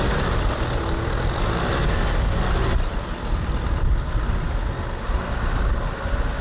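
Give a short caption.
Kubota M6040SU tractor's four-cylinder diesel engine running under load while working through deep mud, its engine note rising and falling.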